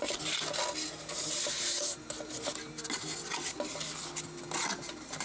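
Paper journal cover being creased along its spine by hand: soft rubbing and scraping with a few sharp taps and clicks scattered through.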